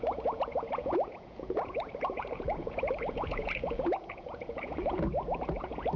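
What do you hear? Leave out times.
Rapid bubbling and blooping liquid, a dense stream of short gliding blips like a beaker boiling.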